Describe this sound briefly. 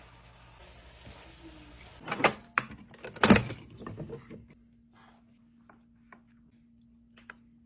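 Kitchen cooking sounds: a frying pan sizzling in stretches while food is stirred, with chopsticks and utensils clattering against the pan and dishes.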